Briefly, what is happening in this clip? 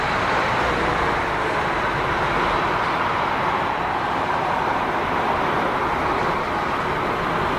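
Turbofan engines of an Airbus twinjet running at low thrust as it taxis onto the runway: a steady rushing jet noise with a thin high whine over it.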